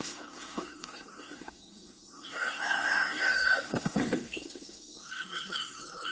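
A rooster crowing, one long call about two and a half seconds in, with a sharp knock right after it and further higher calls near the end.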